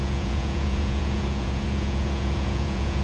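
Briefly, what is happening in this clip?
Cessna 172R's four-cylinder Lycoming engine and propeller running steadily in flight, heard inside the cabin as a constant low hum at unchanging power.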